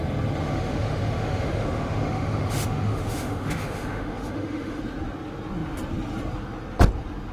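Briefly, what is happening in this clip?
Tow truck engine running steadily, with a few sharp metal knocks and clanks from around the truck.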